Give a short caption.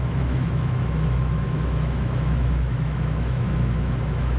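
Sport-fishing boat's engine running steadily at trolling speed: a low, even drone with a steady rushing hiss over it.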